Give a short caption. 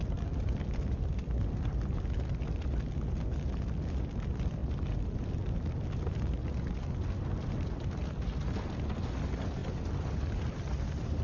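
Large fire burning through market kiosks.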